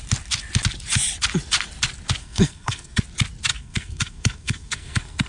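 Pestle pounding chilies and other sauce ingredients in a stone mortar: quick, regular knocks, about five a second, with a few duller thuds among them.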